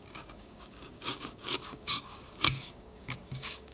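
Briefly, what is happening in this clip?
A utility knife blade scraping and prying crumbling, rotted leather and rust crust off a corroded metal belt buckle: a steady stream of dry, irregular scratches and small crackling snaps.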